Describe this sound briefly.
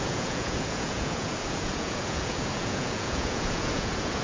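Shallow rocky river rapids and small cascades below a waterfall, white water rushing steadily and evenly.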